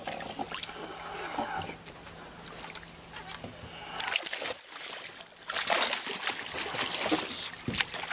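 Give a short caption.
A hooked bass splashing and thrashing at the water's surface beside a boat.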